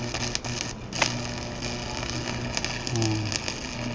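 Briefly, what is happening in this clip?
Stick-welding arc on steel burning steadily: a continuous crackle and sizzle with sharp pops, over a steady hum.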